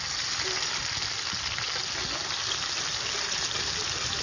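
Masala-coated pomfret slices sizzling steadily in hot oil on a dosa griddle.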